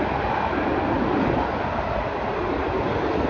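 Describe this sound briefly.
Jet engines of a line of Snowbirds CT-114 Tutor jets running on the ground, a steady rushing noise with no change in pitch.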